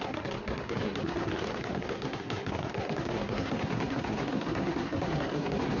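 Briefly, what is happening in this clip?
Strings of firecrackers exploding in a continuous rapid crackle.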